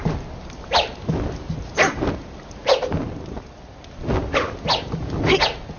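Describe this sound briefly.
A sword swung through the air in a sword-dance routine: about nine short, sharp swishes at irregular intervals.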